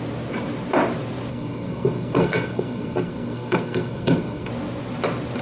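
A small screwdriver and hands clicking and tapping against a mini PC's metal case and circuit board: about ten sharp, irregular clicks.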